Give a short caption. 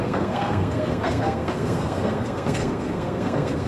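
Narrow-gauge steam train carriage running along the line, a steady rumble with regular clicks of the wheels over rail joints.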